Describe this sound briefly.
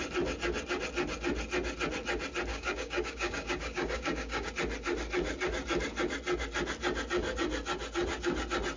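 Victorinox pocket-knife saw blade cutting through a wooden branch held in a bench vise.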